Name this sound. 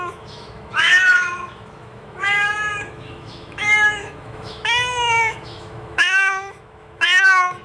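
cat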